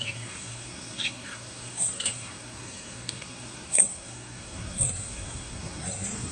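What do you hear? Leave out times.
Backyard birds chirping and calling.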